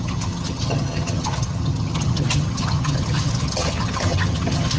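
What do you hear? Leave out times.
Dried anchovies sizzling in hot oil in a wok as they are fried crisp, stirred and scooped with a wire-mesh strainer. Scattered clicks and taps of the metal strainer against the pan run through it.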